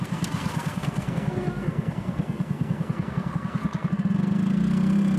Morona, Iquitos, Peru - old and tired moped taxi
old and tired moped taxi